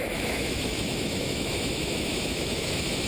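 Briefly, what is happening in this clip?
Loud, steady wind noise rushing over a skydiver's helmet-camera microphone in freefall.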